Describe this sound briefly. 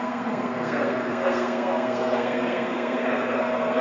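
Steady mechanical hum of a large indoor space: several constant tones over an even background hiss, with no distinct events.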